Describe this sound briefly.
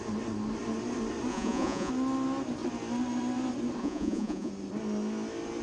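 BMW M3 rally car's engine heard from inside the cabin at full stage pace. It revs up repeatedly and drops in pitch at each gear change or lift for a corner.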